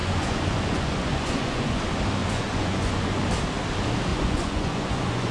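Steady, even rush of a large waterfall crashing onto rocks, with faint light ticks about once a second.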